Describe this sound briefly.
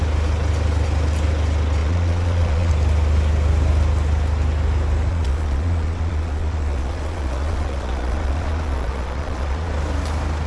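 A motor vehicle's engine idling close by, a steady low rumble.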